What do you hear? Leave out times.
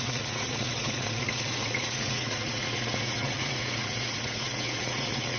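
Electric arc welding.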